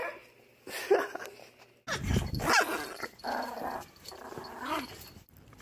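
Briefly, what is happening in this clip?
Dogs growling and crying out in a string of short, pitch-bending calls as a small chihuahua and a Siberian husky scuffle at close range.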